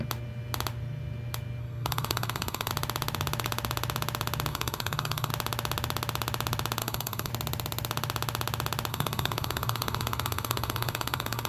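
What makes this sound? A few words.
ignition coil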